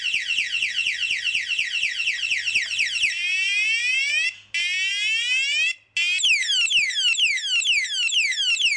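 Aftermarket motorcycle anti-theft alarm siren going off after the armed bike is touched. It cycles through its tones: falling sweeps about four a second, then faster chirps with two brief breaks, then slower falling sweeps, and it cuts off near the end.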